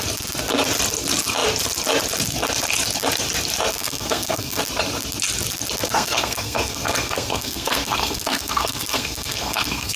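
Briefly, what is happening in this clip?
Close-miked eating sounds: fingers squishing rice and dal, and chewing with crunchy bites of a batter-fried green chilli fritter (mirchi bajji). Many small wet clicks and crackles throughout.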